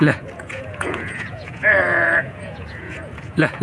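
A single short, bleat-like farm-animal call about halfway through, held for about half a second on a steady pitch.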